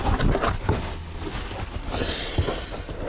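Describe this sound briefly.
Cardboard shipping box being handled and pulled open by hand.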